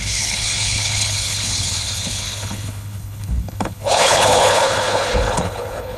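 A person's audible deep breathing: a long hissing inhale lasting about three seconds, then, after a short pause, a louder breath out lasting about two seconds. A low steady hum sounds underneath.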